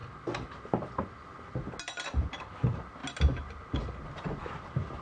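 Vertical milling machine at work on an aluminium part: a steady faint machine hum under irregular clicks and knocks from the table and cutter.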